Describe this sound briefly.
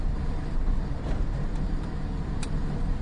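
Cabin noise inside a Boeing 787-8 airliner: a steady low rumble of engines and airframe that gradually eases off.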